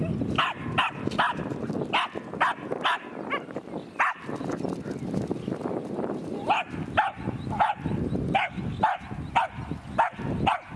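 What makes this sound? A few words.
dog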